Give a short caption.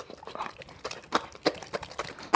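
Doberman eating close to the microphone: wet chewing of soft fruit chunks and lapping of meat juice from a plate. The sound is a quick, irregular run of smacks and clicks.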